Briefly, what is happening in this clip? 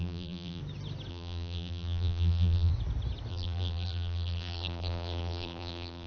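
Ducklings peeping: a faint, near-continuous stream of short, high peeps.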